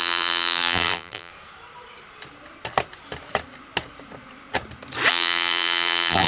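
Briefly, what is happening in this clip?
Electric screwdriver driving screws back into the bottom panel of a USB audio interface.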